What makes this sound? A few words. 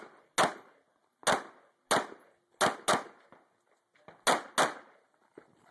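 pistol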